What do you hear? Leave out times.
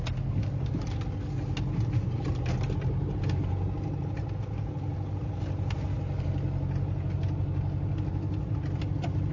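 Off-road 4x4's engine running steadily under load while driving up a snowy forest track, heard from inside the cab, with scattered clicks and knocks.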